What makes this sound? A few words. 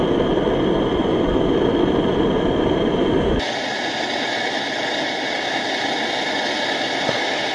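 wind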